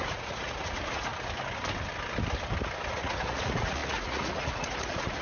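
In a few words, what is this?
rumble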